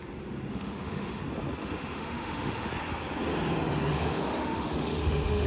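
Aircraft engine drone growing steadily louder as the plane comes nearer, with wind rumbling on the microphone near the end.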